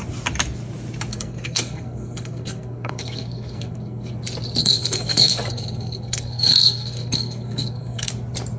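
Moluccan cockatoo's claws and beak clicking and scraping on a wooden perch, a wooden floor and toys: a string of small irregular clicks, with two louder scrapes about halfway through.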